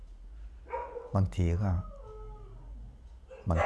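A dog howling in a wavering, falling call from about two seconds in, quieter than the man's voice around it.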